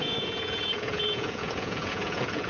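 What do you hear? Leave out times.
A tractor's diesel engine running as it drives along a road.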